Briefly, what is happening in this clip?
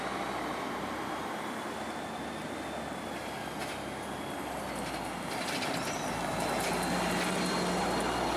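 Carris electric tram no. 563 running over street rails, steel wheels squealing in high whistling tones on the curves over a steady rolling rumble. The squeal comes and goes.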